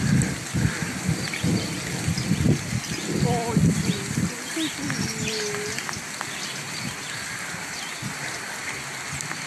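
Warthog and Yorkshire terriers at play: irregular low grunts and growls, with a few short higher-pitched sounds, dying down about halfway through.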